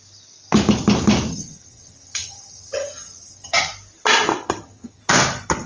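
Wooden spoon knocking and scraping against a metal cooking pot of rice, with a cluster of three sharp knocks about half a second in and several more after. Near the end, an aluminium pot lid clatters as it is set on the pot.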